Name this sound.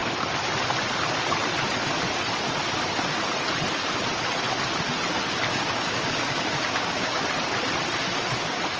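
running water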